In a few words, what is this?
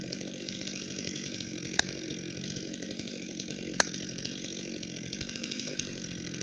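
chainsaw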